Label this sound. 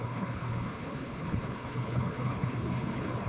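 background noise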